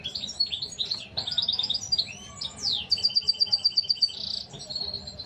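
European goldfinch nestlings begging in the nest with a dense stream of high chirps. About three seconds in comes a fast run of loud, evenly repeated bird notes lasting just over a second, ending in a short buzzy note.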